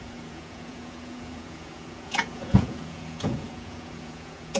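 Hand snips cutting wires off a microwave transformer: four sharp clicks and snaps, starting a little over two seconds in, the loudest with a dull thud. A steady low hum runs underneath.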